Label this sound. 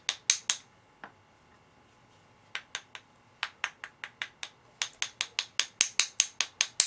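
paint spattering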